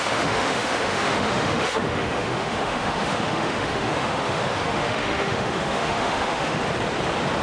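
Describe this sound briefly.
Skydiving freefall wind rushing over the camera's microphone: a loud, steady buffeting rush of air.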